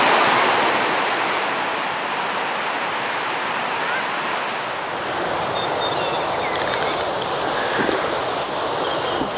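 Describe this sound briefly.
A stony river rushing steadily.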